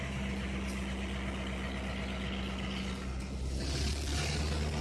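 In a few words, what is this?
locomotive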